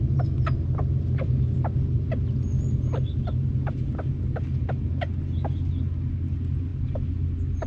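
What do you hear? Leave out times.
Chickens feeding on maggots scattered over bare ground: many quick, irregular beak taps on the soil with soft clucks and a few small high chirps, over a low steady hum.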